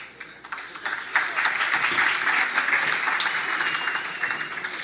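Audience applauding: a few scattered claps, then steady applause from about a second in that thins out near the end.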